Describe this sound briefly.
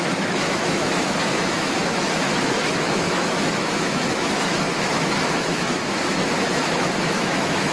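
Loud, steady din of a carnival band and crowd in a large hall, heard as a dense rumbling wash without clear beats or voices.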